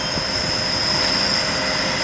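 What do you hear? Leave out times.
Mobile crane running steadily while it holds the pump jack on its chains.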